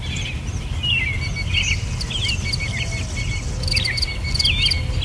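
Outdoor nature ambience: birds chirping with short rising and falling calls, and insects trilling in quick ticking runs, over a steady low rumble.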